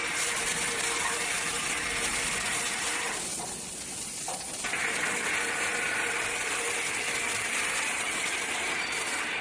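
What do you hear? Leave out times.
Plastic pipe belling machine and its production-line machinery running: a steady mechanical noise with a hiss and a faint steady hum.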